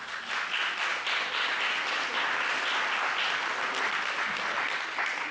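Audience applauding, with many hands clapping at once; it starts suddenly and dies away near the end.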